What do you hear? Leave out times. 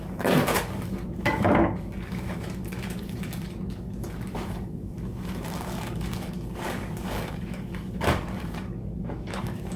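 Plastic packaging crinkling and rustling as it is handled.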